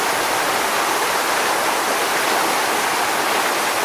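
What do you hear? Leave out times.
Waterfall cascading into a pool: a steady, even rush of falling water, more hiss than deep rumble, with no breaks or changes.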